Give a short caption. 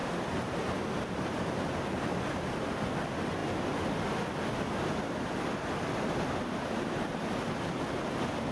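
Creek water rushing and splashing down a small cascade over mossy boulders, loud and steady.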